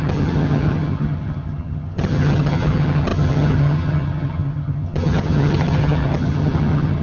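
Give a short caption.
Aerial firework shells bursting in quick succession, a string of sharp bangs each trailing off in echo.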